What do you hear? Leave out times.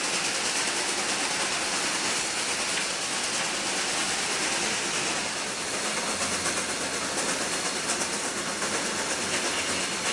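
Two geared Shay steam locomotives double-heading a long, heavy train up a mountain grade: rapid, steady exhaust beats mixed with the clatter of the cars' wheels.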